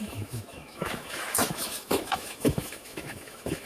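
A handful of irregular sharp knocks and clacks, five or six in all, starting about half a second in over a quiet outdoor background.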